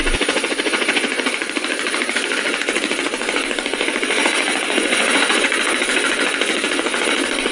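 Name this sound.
rattle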